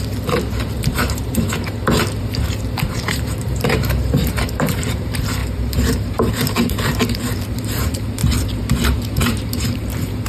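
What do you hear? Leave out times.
Sambal being ground with a stone pestle (ulekan) in a mortar (cobek): irregular wet squishing and scraping of crushed chillies and tomatoes.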